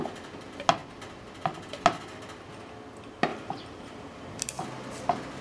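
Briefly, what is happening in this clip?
Wooden chopsticks tapping and scraping against a frying pan and ceramic bowl as stir-fried bean sprouts and pork are pushed out of the pan.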